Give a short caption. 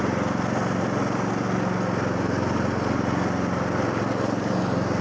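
Ride-on lawn tractor's engine running steadily while mowing grass.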